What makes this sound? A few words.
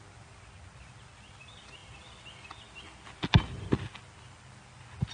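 soccer ball kick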